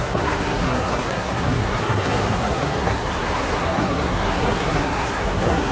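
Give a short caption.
Wind buffeting the microphone over a steady wash of water.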